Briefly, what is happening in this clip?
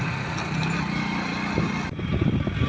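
Wind rushing and buffeting on the microphone of a moving scooter, with the scooter's engine running underneath.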